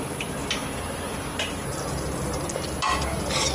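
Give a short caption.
Steel ladle stirring cooked whole masoor lentils in an aluminium pressure cooker: soft scraping and a few light clicks.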